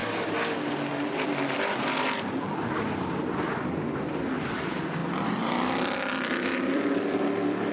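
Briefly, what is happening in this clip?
Several Stadium Super Trucks' V8 engines racing, the engine notes rising and falling in pitch as the drivers accelerate, shift and lift, with several trucks overlapping.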